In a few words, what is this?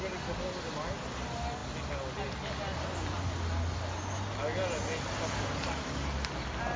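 traffic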